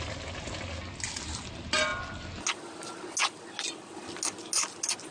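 A metal spatula stirring and clinking against an iron wok of finished chilli meat sauce over a faint stove hum, with one sharper clink that rings briefly. After that comes a run of sharp, irregular knocks, about two a second.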